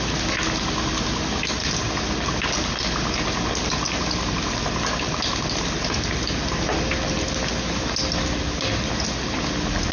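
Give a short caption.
Batter-coated sweet potato slices deep-frying in hot oil: a steady sizzle with scattered crackling pops.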